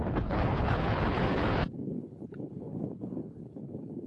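Wind buffeting the microphone of a camera carried by a skier on a fast powder run, with the skis hissing through the snow. The rush is loud and cuts off suddenly just under two seconds in, leaving a quieter, lower rustle.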